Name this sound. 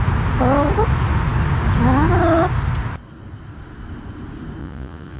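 chicken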